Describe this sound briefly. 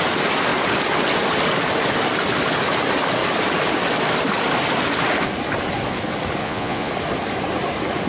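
Steady rushing of running water with no distinct events. Its level jumps abruptly several times.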